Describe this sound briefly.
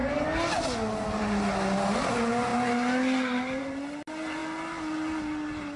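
Drift car sliding through a corner in tyre smoke, its engine revving up and down again and again at high rpm, with tyre squeal.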